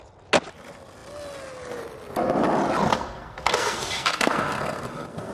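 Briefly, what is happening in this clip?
Skateboard wheels rolling on concrete.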